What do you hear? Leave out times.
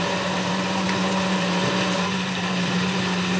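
Eudora Supernova 1002 front-loading washing machine running in the wash, its drum turning a large load of laundry with a steady mechanical hum.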